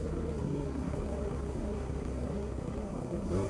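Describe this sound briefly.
Motorcycle engine running steadily while being ridden, with small shifts in pitch as the throttle changes.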